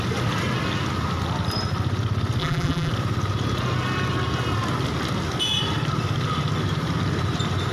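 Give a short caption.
Steady low rumble of a street-stall gas burner, with hot oil sizzling and bubbling as chicken deep-fries in a wok.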